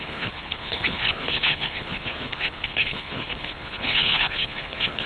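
Light rain pattering on a hoop house's polyethylene sheeting: a steady run of small irregular ticks and taps.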